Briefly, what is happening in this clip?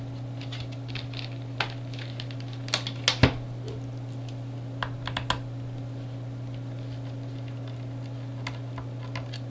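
Scattered light clicks and ticks of a small precision screwdriver and tiny screws against a laptop's metal bottom panel as its screws are taken out, in irregular clusters, over a steady low hum.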